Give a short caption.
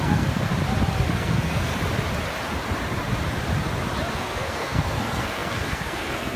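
Small waves breaking and washing over shallow sand in a steady surf wash, with wind buffeting the microphone.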